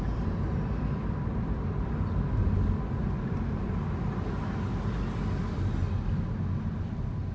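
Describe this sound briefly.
Engine and road noise heard inside a moving car, dying down as the car slows to a stop.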